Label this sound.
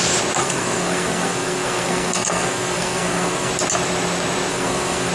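computer mouse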